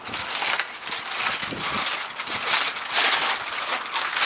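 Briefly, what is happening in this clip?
Aluminum foil crinkling and crackling as hands crimp it tight around the rim of a pan.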